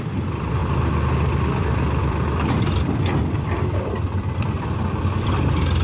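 Tractor's diesel engine running steadily as its hydraulic tipping trailer dumps a load of sand, with a couple of brief clatters about two and a half and three seconds in.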